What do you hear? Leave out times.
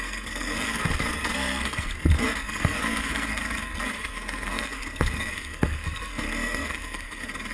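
Dirt bike engine running while riding, its pitch rising and falling as the throttle is opened and closed, over a low rumble, with occasional sharp knocks.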